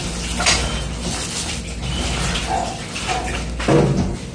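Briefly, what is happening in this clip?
Thin clear plastic bags crinkling and rustling as they are handled.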